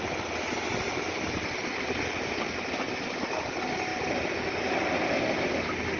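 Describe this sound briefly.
Diesel engines of farm tractors and an excavator running steadily.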